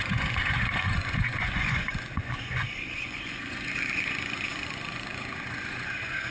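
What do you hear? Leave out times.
Distant go-kart engines buzzing around the track, swelling and fading as the karts pass.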